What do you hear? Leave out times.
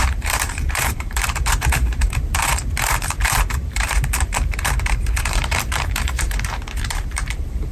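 A plastic 3x3 puzzle cube being turned by hand during a solve, its layers clicking and clacking with each turn.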